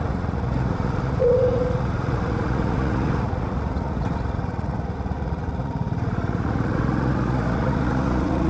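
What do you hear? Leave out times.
Motorcycle engine running on the move, its note rising and falling with throttle and gear changes.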